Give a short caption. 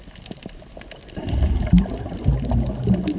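Underwater water noise picked up by a submerged camera.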